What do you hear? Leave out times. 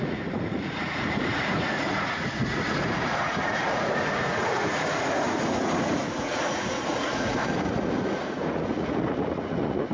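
Airbus A319-112's twin CFM56 turbofan engines at approach power as the airliner passes close by on final.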